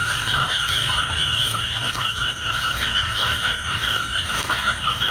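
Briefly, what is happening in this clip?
A dense night chorus of frogs calling, a steady mass of rapid pulsing calls.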